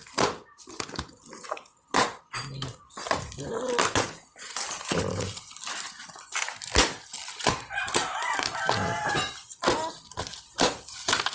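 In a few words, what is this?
plastic bag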